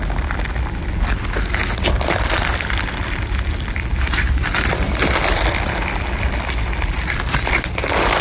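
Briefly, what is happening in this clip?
Hands squeezing and stretching crunchy bead-filled slime, giving irregular bursts of crackling and popping as the clear beads are pressed together.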